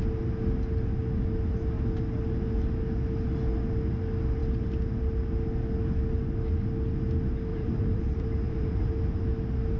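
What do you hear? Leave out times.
Cabin noise of an Airbus A220-100 taxiing: a steady low rumble with the whine of its Pratt & Whitney PW1500G geared turbofans.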